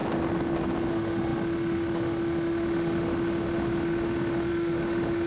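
Outboard motor running steadily at speed as the boat is under way, a constant drone with an unchanging pitch over the rush of wind and water.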